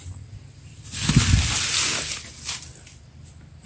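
A rustling hiss for about a second and a half, starting about a second in.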